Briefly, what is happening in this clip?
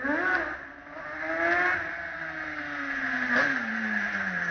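Yamaha TZ350H two-stroke parallel-twin racing motorcycle being ridden: the revs climb as it accelerates.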